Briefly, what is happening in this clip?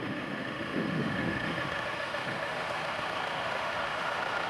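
Mahindra Roxor's four-cylinder turbo-diesel engine idling steadily.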